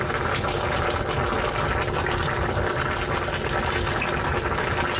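Pot of fish and cabbage in broth simmering on an electric stove: a faint, steady bubbling hiss.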